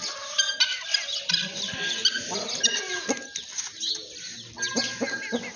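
Fowl clucking: a run of short, sharp calls at irregular intervals.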